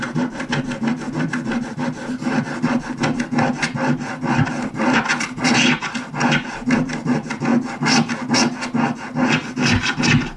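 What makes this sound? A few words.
scratch art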